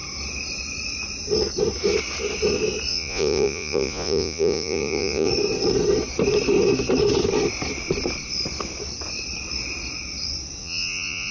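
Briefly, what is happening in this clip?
Night chorus of frogs and insects.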